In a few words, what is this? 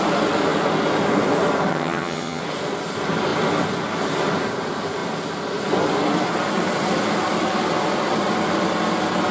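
cutting torch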